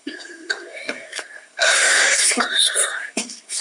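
Whispered speech: a breathy, toneless whisper about two seconds in, the loudest sound here, between faint low sounds and a few short clicks.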